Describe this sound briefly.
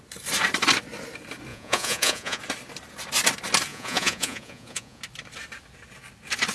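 Pages of a Bible rustling as they are leafed through, in several short bursts.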